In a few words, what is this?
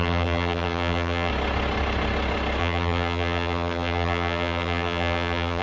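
van engine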